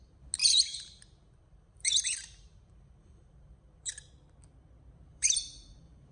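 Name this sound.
lovebird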